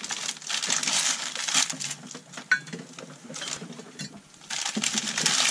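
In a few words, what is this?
plastic bag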